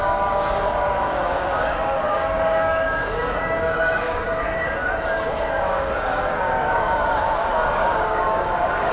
Istanbul, Tarlabasi - Sound of prayer from the roof on the 5th floor
12 August, 22:00